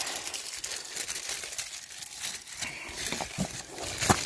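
Scattered crinkling and crackling handling noise, with a sharper crackle about four seconds in.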